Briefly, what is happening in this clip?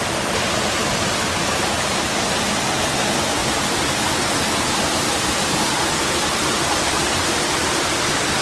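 Steady rushing of the Aosasa Kannon waterfall, a 22 m branching fall.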